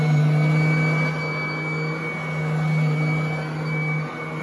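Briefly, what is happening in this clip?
Royal commercial upright vacuum cleaner running over carpet: a steady motor hum with a high-pitched whine.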